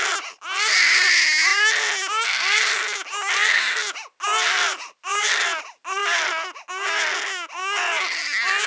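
Newborn baby crying in a run of short wails, about one a second.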